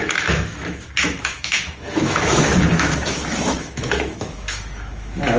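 Handling noise from unpacking a fibre laser head from a wooden crate: rustling of foam packing and a run of short knocks and clicks as the metal head and its cable are lifted out.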